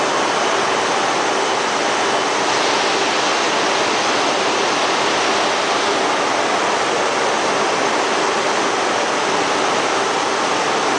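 Ring rolling mill running as it rolls a red-hot steel ring: a loud, steady rushing noise with a faint steady hum under it.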